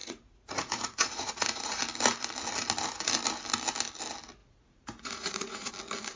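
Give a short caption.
Dry, coarse beach sand crunching on sandpaper.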